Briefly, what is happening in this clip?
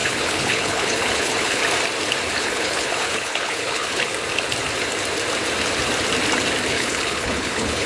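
Heavy rain falling steadily on a metal roof, a dense even patter with no let-up.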